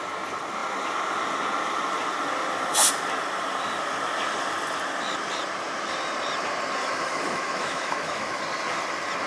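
Steady street traffic noise, with a short, sharp hiss about two and a half seconds in.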